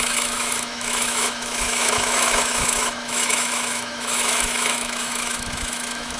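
Hand turning tool cutting a spinning wooden handle blank on a wood lathe, scraping off shavings in several passes that swell and fade, over the lathe's steady hum.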